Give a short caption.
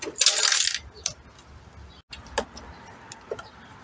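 A bunch of keys jangling as one key is used to pry a metal hose clamp onto the air-intake duct, with the plastic intake housing knocking and rubbing under the hands.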